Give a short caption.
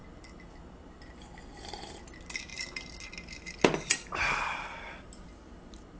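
Light clinks and taps of steel chopsticks, a drinking glass and dishes on a table.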